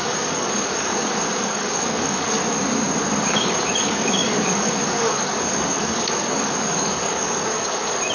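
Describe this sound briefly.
Honeybees of a large, opened wall colony buzzing steadily, under a constant high-pitched whine.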